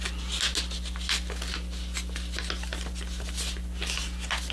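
A sheet of A4 paper being folded by hand: quiet rustling and a few sharp crackles and clicks as a crease is reversed and the folded layers are pressed and tucked in, over a faint steady low hum.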